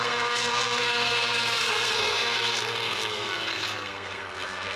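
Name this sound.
racing motorcycle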